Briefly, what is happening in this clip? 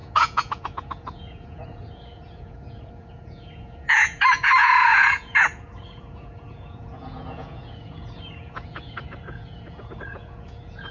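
Junglefowl roosters crowing.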